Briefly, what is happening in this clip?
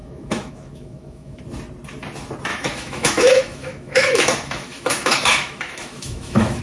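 Light kitchen handling noise.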